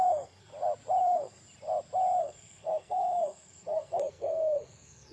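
Spotted dove cooing: five two-note phrases, each a short coo followed by a longer one, about one phrase a second.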